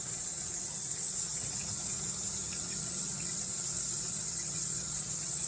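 Tap water running onto cooked macaroni in a stainless steel colander in a kitchen sink: a steady splashing hiss that starts just after a moment of silence.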